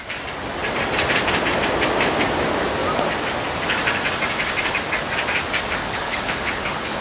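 Great blue heron nestlings' begging chatter, a fast run of harsh clicking calls over a steady hiss, starting abruptly about a third of half a second in as the young crowd the adult to be fed.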